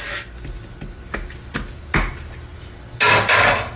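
Dough being tipped and scraped out of a metal mixing bowl onto a floured stone countertop: a short scrape, a few light knocks, then a louder double scrape-and-knock about three seconds in.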